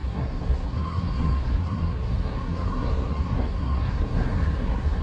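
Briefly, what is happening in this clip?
A BART Fleet of the Future rapid-transit car running on the rails, heard from inside the car: a steady low rumble with a thin steady whine above it and a few scattered clicks.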